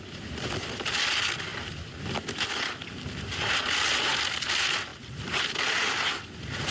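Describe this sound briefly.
Skis carving turn after turn down an icy, hard-packed giant slalom course.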